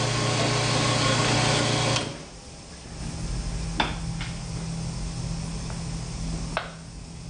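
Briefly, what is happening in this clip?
Honda K24 four-cylinder engine being started.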